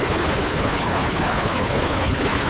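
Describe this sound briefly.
Steady rushing of a nearby mountain creek or waterfall, an even hiss that holds the same level throughout.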